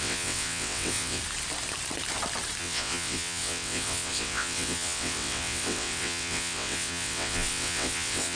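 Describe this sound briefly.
Steady rain falling.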